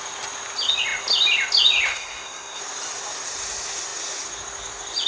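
A steady, high insect drone, like crickets, runs underneath. Over it a bird gives a quick run of three sharp calls, each sliding downward in pitch, about half a second in, and starts another run near the end.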